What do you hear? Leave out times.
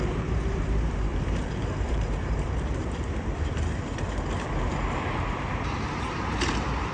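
Steady road traffic from a city street.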